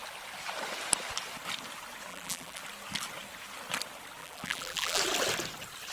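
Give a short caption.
Shallow taiga river running steadily over stones.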